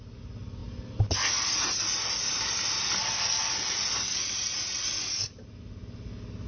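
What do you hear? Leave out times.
Dry ice blaster nozzle blasting, a loud steady hiss of compressed air and ice.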